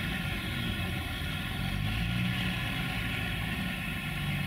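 Desiro VT642 diesel multiple unit standing with its diesel engine idling, a faint low hum with a few steady tones that shift slightly.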